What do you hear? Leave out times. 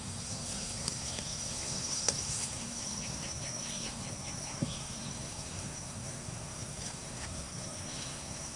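Insects trilling in the surrounding vegetation: several steady high-pitched trills at slightly different pitches that overlap, break off and start again, over a low hum.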